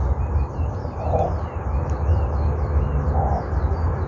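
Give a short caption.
Small birds chirping in quick, repeated falling notes.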